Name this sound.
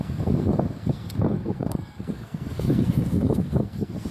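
wind noise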